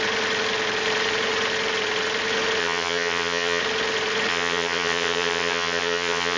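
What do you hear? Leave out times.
Toyota RAV4's 2.0-litre four-cylinder petrol engine idling steadily while warm, heard from underneath the car, with a steady hum throughout.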